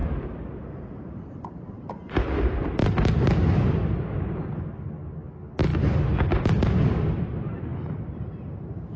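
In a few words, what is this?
fireworks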